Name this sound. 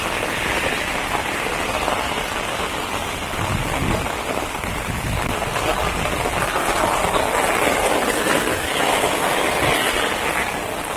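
rain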